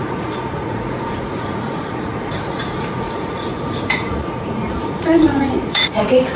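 Fork stirring pancake batter in a ceramic bowl, with faint scrapes and clinks against the bowl. Near the end there are two sharp knocks as the bowl is set down on the counter.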